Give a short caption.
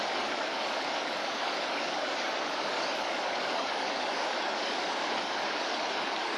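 Muddy, fast-flowing river rushing over rocks and shallow rapids: a steady, loud rush of water.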